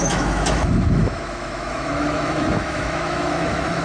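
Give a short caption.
Heavy diesel earthmoving machinery, a dump truck and a bulldozer, running under load.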